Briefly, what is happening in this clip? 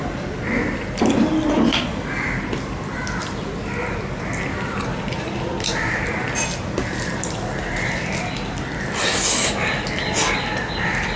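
Close-miked eating: a person chewing mouthfuls of rice and curry with many small mouth clicks and smacks, and fingers mixing rice and curry on a steel plate.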